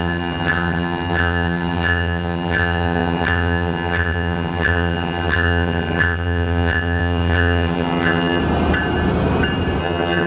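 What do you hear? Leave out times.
Amtrak Pacific Surfliner train with a Siemens Charger diesel locomotive moving slowly along the platform.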